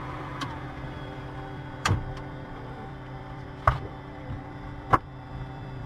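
Steady idling hum of a Diamond DA20-C1's four-cylinder Continental engine inside the cockpit, with a thin whine that cuts off with a click just under half a second in as the avionics master switch is turned off. Three sharp knocks follow, spread over the next few seconds, as the checklist card is pulled out and handled.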